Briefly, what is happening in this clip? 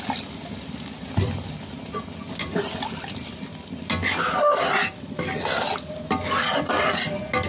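Metal spatula stirring and scraping chicken pieces in an iron kadai.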